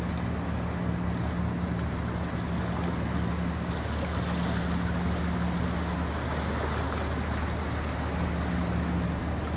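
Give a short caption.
Diesel engines of an offshore supply vessel running steadily as it passes close by. They make a low, even drone that grows slightly louder as the ship nears, over a wash of water and wind noise.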